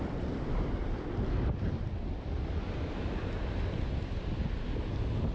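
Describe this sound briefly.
Wind buffeting the microphone in a steady low rumble over the hiss of surf breaking on the beach.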